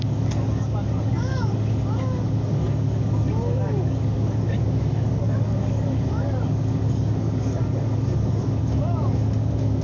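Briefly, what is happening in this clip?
Steady drone inside an airliner's cabin during the climb after takeoff: a low engine hum with a steady higher tone above it. Faint snatches of passengers' voices come and go over it.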